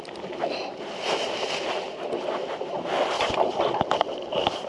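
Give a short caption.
Water sloshing and gurgling around a small fishing boat, with scattered irregular knocks and handling noise.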